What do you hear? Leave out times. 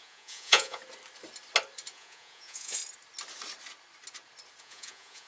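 Small metallic clicks and taps from hands working screws and brackets on a car's metal radiator core support.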